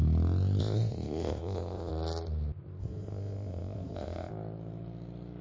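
A modified Toyota AE86 Trueno race car's engine pulls away hard, its revs climbing. About 2.7 s in the revs drop suddenly as it shifts up, then climb again, and the engine note fades as the car draws away.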